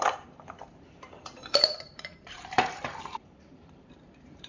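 Clear stick-shaped ice clinking and knocking against a stainless steel bowl and glassware: about three separate clinks, the last one about two and a half seconds in with a short ring after it.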